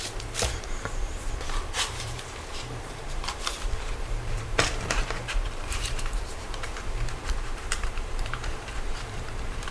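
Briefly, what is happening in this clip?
Irregular light clicks and taps from a smartphone being handled and tapped by hand, over a steady low hum.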